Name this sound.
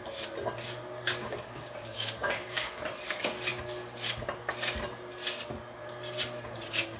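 knife cutting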